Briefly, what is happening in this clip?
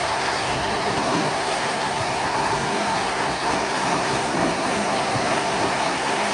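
Fendt Ideal 9T combine harvester running as it cuts barley: a steady mechanical noise with a few faint, steady whining tones in it.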